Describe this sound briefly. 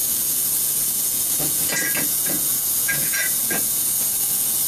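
Steady high hiss of an ultrasonic cleaner running.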